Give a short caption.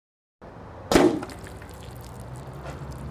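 Two air rifle shots heard from the target end.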